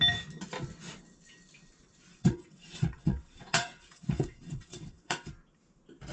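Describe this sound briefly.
Metal dishes and utensils clattering and clinking in a string of knocks.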